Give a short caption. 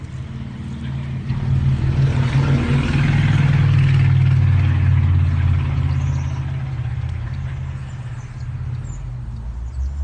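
A motor vehicle drives past.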